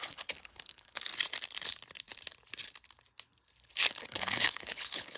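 Foil wrapper of a trading-card pack crinkling as it is handled and torn open, louder about a second in and again around four seconds in.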